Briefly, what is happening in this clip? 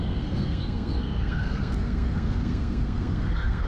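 Birds chirping in runs of quick, high notes, over a steady low rumble.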